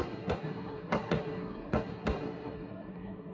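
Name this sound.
fireworks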